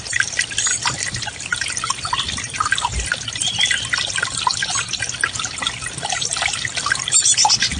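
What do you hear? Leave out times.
Small rock waterfall trickling and dripping over a stone ledge into a shallow pond: a faint, steady patter of running water.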